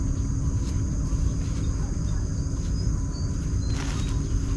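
Garden ambience: a steady high-pitched insect drone over a low rumble, with a few short high chirps about three to four seconds in.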